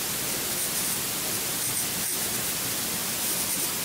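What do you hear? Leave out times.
Wooden pencil scratching lightly on paper in short, irregular sketching strokes, over a faint steady hiss.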